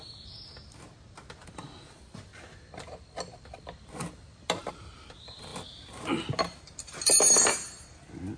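Hand wrenches snugging up the nuts on a ride-on trowel arm held in a steel jig: scattered small metal clicks and taps, with a louder metallic clatter about seven and a half seconds in.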